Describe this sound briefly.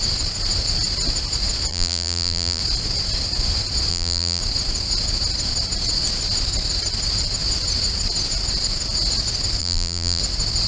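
Steady chorus of insects, a continuous high-pitched trill that never lets up, over a faint low rumble.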